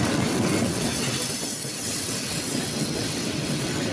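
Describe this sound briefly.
Loaded coal hopper and gondola cars rolling past at trackside: a steady rumble and clatter of steel wheels on rail that swells and fades as each car goes by. Faint high wheel squeal comes and goes.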